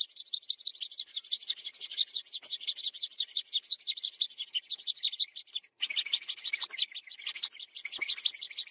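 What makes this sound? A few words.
hacksaw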